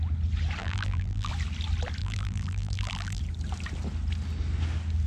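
Water streaming and dripping off the mesh of a landing net as it is lifted out of the water, a dense patter of drips and small splashes that thins out near the end, over a steady low rumble.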